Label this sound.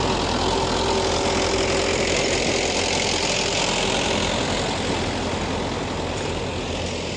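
diesel engine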